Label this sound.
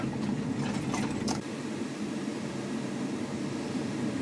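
rushing water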